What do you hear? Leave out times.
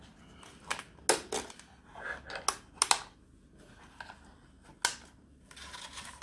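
Handling noise from a CleanSpace 2 respirator being assembled: a string of sharp plastic clicks and knocks, with some rubbing, as the silicone half mask and ribbed hoses are fitted to the power unit.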